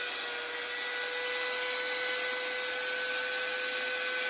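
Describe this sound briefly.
Electric motor of a secondhand corded 220 V power tool running unloaded at full speed with a steady high whine.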